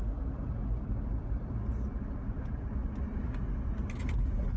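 Steady low rumble of road and engine noise inside a moving car's cabin, with a few faint clicks near the end.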